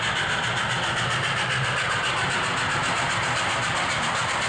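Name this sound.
steam locomotive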